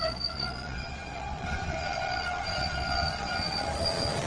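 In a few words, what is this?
steam whistle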